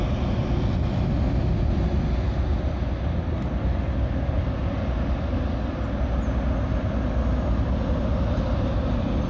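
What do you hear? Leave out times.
Steady low mechanical rumble that runs without a break.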